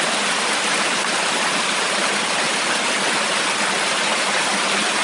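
Small mountain stream rushing over rocks, a steady hiss of flowing water. A single sharp tap cuts through it about a second in.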